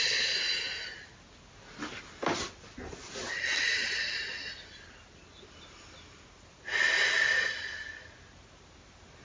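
A yoga practitioner's deep, audible breaths, three long breaths about three seconds apart, each lasting about a second and a half, while she moves through the poses. A short sharp knock a little before the middle is the loudest sound.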